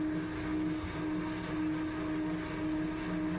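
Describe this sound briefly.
Electric anchor windlass running steadily under load, hauling the three-strand anchor rope in through the deck into the aluminium anchor well: a constant motor whine with a slight regular pulsing.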